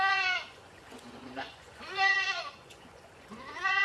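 A goat bleating three times, each call about half a second long and coming about every two seconds, the last running past the end.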